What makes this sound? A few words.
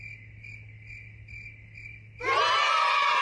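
cricket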